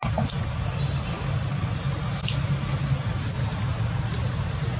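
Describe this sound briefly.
Outdoor ambience: a steady low rumble with a few brief high-pitched chirps and faint clicks.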